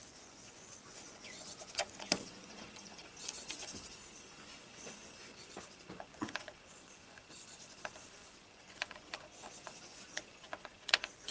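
Small screwdriver working screws out of the GoPro Karma drone's plastic landing gear: scattered light clicks and taps of metal and plastic, with a few sharper clicks about two seconds in and near the end. High, patchy chirping goes on in the background.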